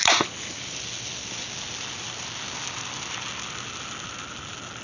Sound effects > Objects / House appliances
Popping a soda can, with fizzing. Recorded with Dolby On app, from my mobile phone.